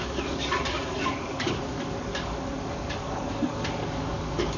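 Motorized stirring machine turning fried rice in a large steel wok, its wire stirrer scraping the pan and clicking at irregular intervals, about once or twice a second, over a steady hum.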